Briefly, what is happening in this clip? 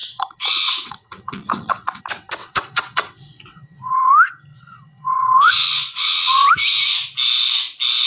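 Indian ringneck parakeet screeching: repeated harsh squawks, many ending in a short rising whistle. After a pause with a few sharp clicks.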